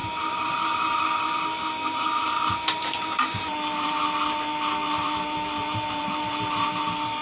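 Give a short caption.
Tormek sharpener's motor humming steadily as it turns a felt honing wheel, with the serrated edge of a Spyderco knife rubbing against the felt to hone inside the serrations.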